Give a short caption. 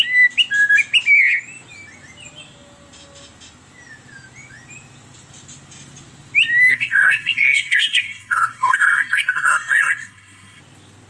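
White-rumped shama (murai batu) singing in an agitated, aroused state.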